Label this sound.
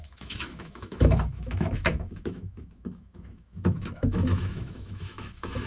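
hammer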